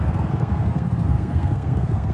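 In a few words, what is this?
horse hooves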